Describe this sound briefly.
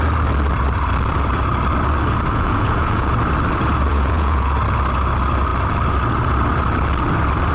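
Briggs & Stratton LO206 single-cylinder four-stroke kart engine running at racing speed, heard onboard the kart.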